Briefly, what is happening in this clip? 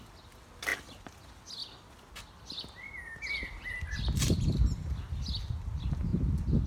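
Birdsong.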